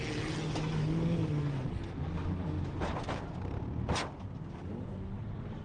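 Banger race car engines running and revving, rising and falling in pitch, with a sharp bang a little after four seconds in and a smaller noisy burst just before it.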